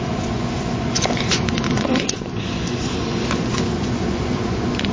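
Handling clicks and taps of a plastic mobile phone and its battery, with two sharp clicks about two seconds in and a few lighter ticks later, over a steady low hum.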